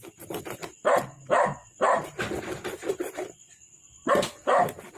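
A dog barking repeatedly, about seven barks with one longer run of calls near the middle. Light knocks of a cleaver chopping duck on a plastic chopping board sound between the barks.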